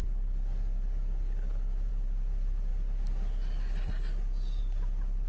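Steady, heavy low rumble of a bus's engine and body heard from inside the passenger cabin.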